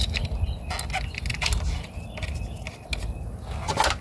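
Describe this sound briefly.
Ignition coil packs on a Hyundai engine being unplugged, swapped between cylinders 3 and 4 and pushed back in by gloved hands: scattered plastic clicks, knocks and rattles of the coils and their connectors.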